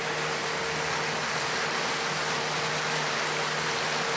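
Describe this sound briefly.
Outboard motor running steadily with the boat under way: a steady engine hum under a heavy rush of wind and water noise.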